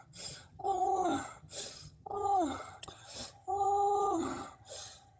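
A person crying in five wailing sobs, each held on one pitch and then falling off, with sharp gasping breaths in between.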